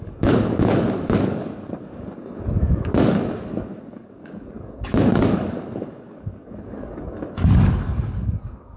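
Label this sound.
fireworks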